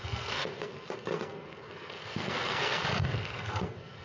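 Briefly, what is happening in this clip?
Fireworks going off.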